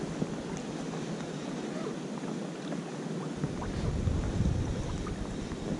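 Gusty wind buffeting the microphone over choppy lake water, an even rushing noise; low rumbling buffets come in a little past halfway as a gust picks up.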